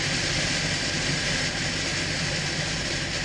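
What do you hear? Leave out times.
Triumph Rocket III's 2.3-litre inline-three engine running steadily while cruising, with a strong even wind rush on the microphone over it.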